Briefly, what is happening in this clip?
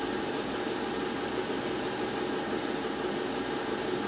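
A steady mechanical hum with hiss, like a small motor running without change.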